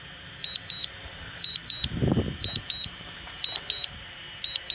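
DJI Mavic 2 Zoom remote controller beeping in quick high-pitched pairs about once a second, the alert it sounds while the drone is on automatic return-to-home. A brief low rumble swells and fades about one and a half seconds in.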